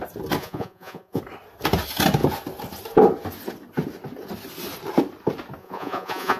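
Handling noise from a Paloma PH-5RX gas water heater being turned over in the hands: rustling and scraping of its casing with small knocks, and one sharp knock about three seconds in.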